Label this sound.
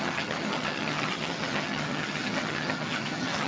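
passenger train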